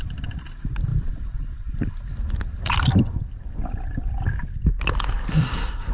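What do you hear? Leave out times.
Underwater sound of a freediver swimming up from the bottom.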